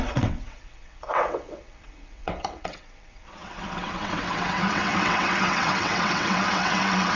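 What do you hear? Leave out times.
A few knocks and clinks of kitchenware.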